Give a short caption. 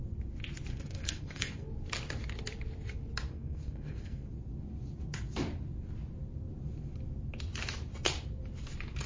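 Small plastic seed bag crinkling between the fingers as tiny geranium seeds are picked out of it, in many short, scattered rustles over a low steady hum.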